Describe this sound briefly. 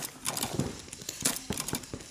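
Paintball game action: many scattered sharp pops and smacks of paintball markers firing and paintballs striking the inflatable air bunkers, irregular.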